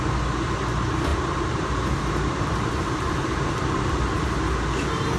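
Steady low rumble with a faint constant hum inside an Amtrak passenger car.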